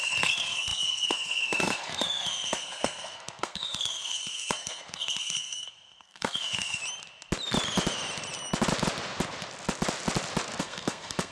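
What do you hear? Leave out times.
Fireworks display.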